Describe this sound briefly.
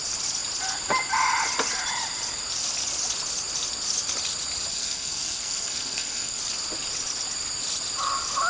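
A steady, high-pitched chorus of insects shrilling without a break.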